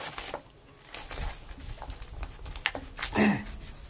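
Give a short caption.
A large green leaf being folded and crumpled by hand, rustling and crinkling in irregular bursts.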